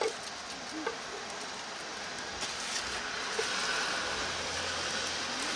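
Steady background rumble and hiss, with a low hum swelling for a couple of seconds past the middle. Over it come a few soft knocks and scrapes of a knife and gloved hand on a wooden cutting board as sliced sundae is pushed into a foam takeout tray.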